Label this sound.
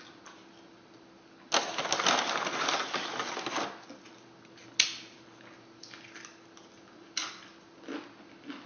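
paper bag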